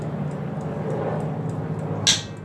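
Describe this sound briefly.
Soft handling sounds of sticky cookie dough being pinched into small pieces and set on a parchment-lined baking tray, over a low steady hum.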